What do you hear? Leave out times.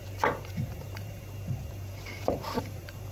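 A knife chopping on a cutting board.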